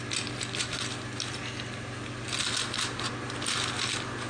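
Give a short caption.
Gear Ball twisty puzzle turned by hand: irregular, faint plastic clicks and clatters from its gears as the faces are twisted.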